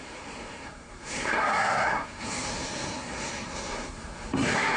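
A man sniffing twice through his nose, each a long, hissy inhale of about a second, smelling a bottle held under his nose.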